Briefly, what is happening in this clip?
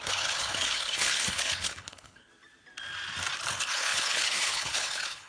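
Tumble Bee remote-control stunt car's electric motors whirring as it spins and tumbles on a hard tile floor, with a fast, continuous clatter of wheels and body knocking on the tiles.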